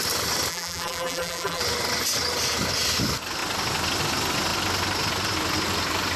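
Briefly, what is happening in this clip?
Diesel dump truck engines running steadily as the trucks drive over rough ground, with a few sharp knocks and rattles.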